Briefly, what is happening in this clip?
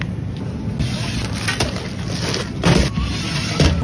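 Close-up handling sounds of a convenience-store freezer and plastic ice cups. A few sharp knocks and clicks.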